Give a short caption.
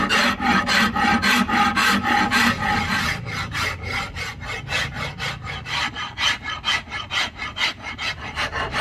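Steel hand file rasping along a curly redwood axe handle in quick, steady back-and-forth strokes, shaping the handle's curves.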